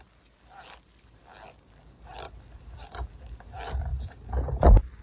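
Deflated latex balloon being stretched and pulled between the hands: a run of faint short rubbery scrapes, then one loud sharp smack about five seconds in.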